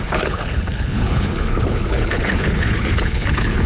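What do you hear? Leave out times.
Wind buffeting the action-camera microphone over a Specialized Stumpjumper mountain bike's knobby tyres rolling fast on a dry dirt trail, with scattered clicks and rattles from the bike.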